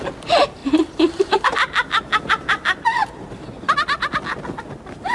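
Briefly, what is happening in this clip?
A girl laughing: quick, high-pitched cackling laughter in several bouts with short breaths and pauses between them.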